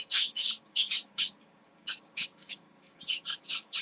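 A small bird chirping: a quick run of short, high chirps in loose groups, with short gaps about halfway through and again near three seconds in.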